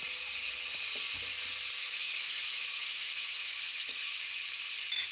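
Butter sizzling as it melts in a hot metal pot, a steady hiss, with a single sharp tap about four and a half seconds in.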